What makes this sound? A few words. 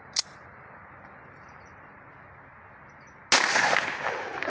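pistol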